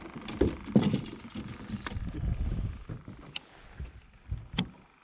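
Fishing gear being handled on the floor of a small carpeted boat: knocks and thumps, a low rumbling scrape, then a couple of sharp clicks near the end as a baitcasting rod is cast.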